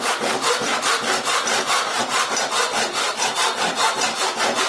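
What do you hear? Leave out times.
Handsaw making a rip cut along the grain of a wooden board, in continuous back-and-forth rasping strokes. There are three brief pauses.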